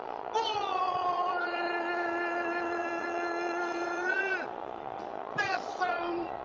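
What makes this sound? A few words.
commentator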